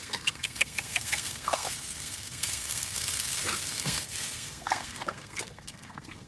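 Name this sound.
water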